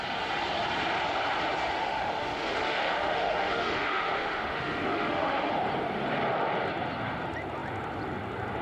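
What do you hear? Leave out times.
Bombardier Global Express business jet's two Rolls-Royce BR710 turbofans at takeoff power as it rolls and climbs away.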